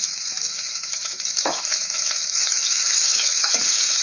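Sliced onions sizzling in hot oil in a stainless steel pressure cooker, with a spoon scraping and clinking against the pot as they are stirred. The sizzle grows louder a little past halfway.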